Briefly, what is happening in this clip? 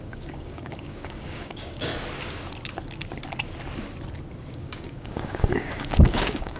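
A dog licking and chewing a hard lollipop on a stick, with scattered wet smacks and small crunching clicks.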